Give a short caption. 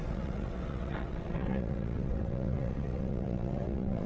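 Turbocharged five-cylinder engine of a Volvo C70 T5 running under load at steady speed, heard inside the cabin, over the hiss of tyres on a wet track.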